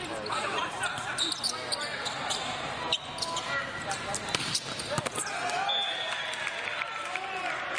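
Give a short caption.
Indoor volleyball rally in a large echoing hall: sharp hits of the ball.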